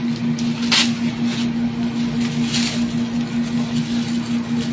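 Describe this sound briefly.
A steady low machine hum.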